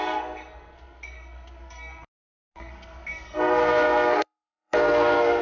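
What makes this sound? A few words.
train horn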